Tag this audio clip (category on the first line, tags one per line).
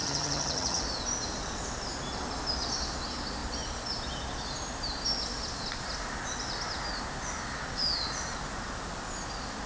Soundscapes > Nature
alice-holt-forest
artistic-intervention
data-to-sound
Dendrophone
field-recording
modified-soundscape
natural-soundscape
phenological-recording
raspberry-pi
sound-installation
soundscape
weather-data